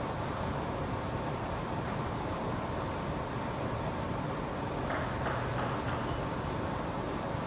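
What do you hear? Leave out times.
Table tennis ball being hit back and forth in a rally.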